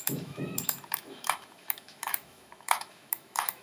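Computer keyboard and mouse clicking: sharp, irregular clicks about three a second, with a brief low murmur near the start.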